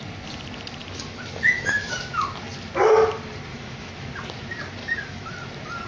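Puppies at play giving short high-pitched whines and squeaks, with one loud yap about two and a half seconds in.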